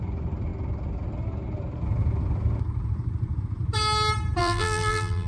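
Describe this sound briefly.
A bus's telolet horn plays a rapid, changing run of tooting notes over a low diesel engine rumble.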